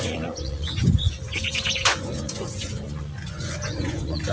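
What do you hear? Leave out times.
Small birds chirping in short, scattered calls over a steady low hum.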